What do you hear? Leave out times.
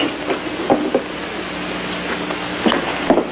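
Scattered clicks and knocks from a man handling and setting up a film projector, about eight of them at uneven intervals over a low steady hum.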